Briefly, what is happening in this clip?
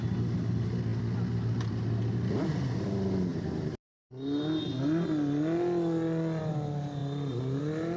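Motorcycle engines idling and revving: a Benelli TNT 600i idles steadily with a throttle blip or two. After a short break the bike, fitted with an aftermarket IXIL exhaust, is revved up and down several times.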